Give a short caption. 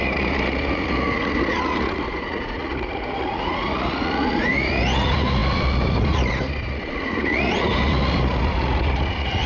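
Brushless electric motor of a Maverick Quantum MT Flux RC monster truck whining as it is driven, its pitch rising and falling again and again with the throttle, over a low rumble.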